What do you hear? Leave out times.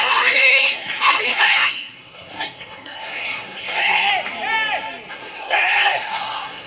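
Several voices shouting across a football pitch during play.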